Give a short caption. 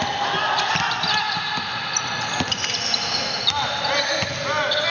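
Live game sound of basketball play in an indoor gymnasium: a basketball bouncing on the hardwood floor amid indistinct players' voices calling out.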